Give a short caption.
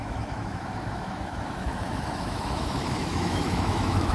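Box-bodied ambulance driving past close by.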